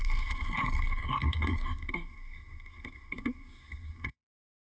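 Wind and road rumble on a bike-mounted GoPro HD Hero as a Commencal mountain bike rolls over pavement, with a few sharp knocks and rattles from the bike about a half and one seconds in. The rumble fades, and the sound cuts off suddenly near four seconds in.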